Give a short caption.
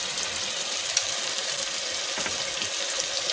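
Sliced onions and ginger-garlic paste frying in hot oil in a pressure-cooker pot: a steady sizzle with a few small pops. The onions have just turned light pink and the paste has just gone in.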